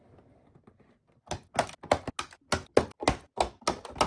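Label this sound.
scissors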